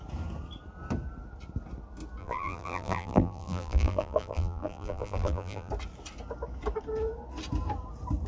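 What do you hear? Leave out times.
Junglefowl and hens clucking and calling, a steady series of short gliding calls, mixed with scratches and knocks of birds moving on a wooden perch.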